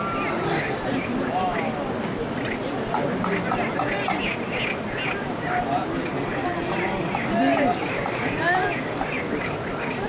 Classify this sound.
Soundscapes > Urban